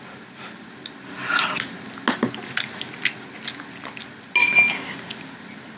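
Close-up chewing of a mouthful of chicken soup, with soft wet mouth noises and a few sharp clicks. Near the end a spoon strikes the bowl once, a sharp clink that rings briefly.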